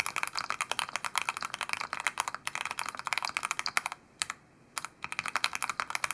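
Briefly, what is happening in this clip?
Fast, continuous typing on a SAM S46 40% keyboard with stock Gateron Oil King linear switches, a POM plate and ePBT keycaps. The key clicks come densely.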